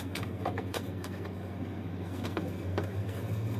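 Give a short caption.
Irregular light clicks and taps of hand work on a Honda PCX scooter's plastic floor panel, over a steady low hum.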